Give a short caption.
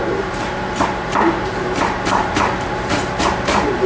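Kitchen knife chopping fresh green herbs on a wooden cutting board.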